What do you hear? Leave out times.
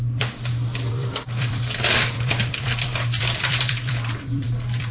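Household handling sounds: light rustling, crinkling and clicks, with a few louder brief scrapes or clatters, over a steady low hum.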